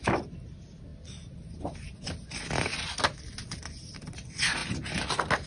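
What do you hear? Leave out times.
Paper and plastic merch packaging being handled: irregular short rustles, some longer and louder than others, with quiet gaps between.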